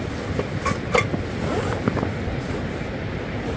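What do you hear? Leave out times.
Scattered light clicks, knocks and rustles of gear being handled in an open car boot and in a woven plastic sack, over a steady low hiss.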